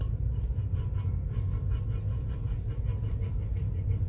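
Small plastic scraper rubbing over star decals on a tumbler, pressing them down in repeated short scraping strokes to burnish them flat.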